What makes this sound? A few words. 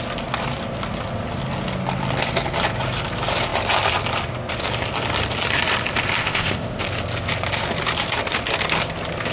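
paper wrapper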